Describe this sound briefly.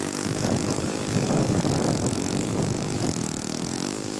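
Gasoline push lawn mower engine running steadily while cutting tall, rough grass, its sound rising and falling as the load changes.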